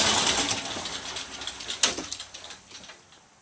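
Wardrobe doors being pulled open by hand: catches clicking, then a rushing, scraping noise that fades over about three seconds, with another click about two seconds in.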